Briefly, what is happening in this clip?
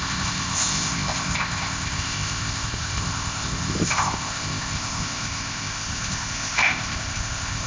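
Heavy diesel engines of a hydraulic excavator and a Mitsubishi Colt Diesel dump truck running steadily at a low rumble.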